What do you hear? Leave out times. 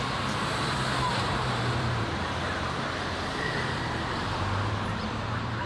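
Cars passing on a city street: steady traffic noise of engines and tyres on the road.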